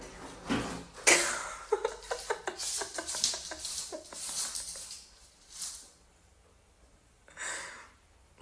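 Wooden kitchen cupboard doors and a drawer knocking and rattling as a cat paws and pulls at them: a couple of sharp knocks about half a second in, then a quick run of short clacks, and two brief scraping bursts near the end.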